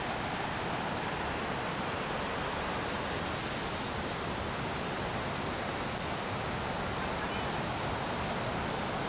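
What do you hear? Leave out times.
Foaming white water rushing down a concrete spillway channel, a loud, steady rush of water.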